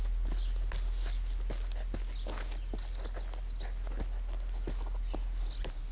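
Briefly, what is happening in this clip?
A hand garden tool digging and scraping in soil as holes are worked for fence stakes, with scattered sharp knocks and clicks. Short high chirps, like birds, come through, and a steady low hum runs underneath.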